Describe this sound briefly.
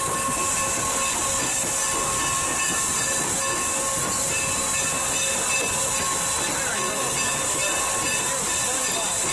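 Norfolk and Western #475, a 4-8-0 steam locomotive, running slowly and steadily, heard up close at its front.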